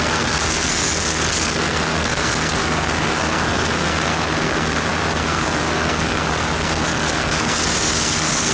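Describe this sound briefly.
SeaRey amphibian's engine and propeller running at a steady drone in low flight, under a loud, even rush of air noise.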